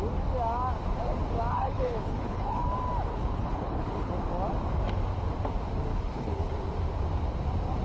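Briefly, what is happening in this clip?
Steady rushing wind on the microphone, heaviest in the low end, with faint voices underneath.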